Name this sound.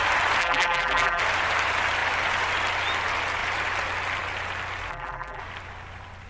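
applause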